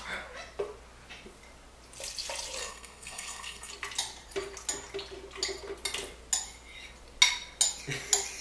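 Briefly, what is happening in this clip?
A spoon scraping and knocking against a bowl as food is scooped out into a blender jar.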